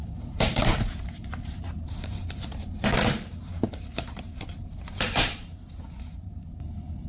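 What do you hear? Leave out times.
Clear plastic clamshell packaging crackling and tearing as it is opened by hand.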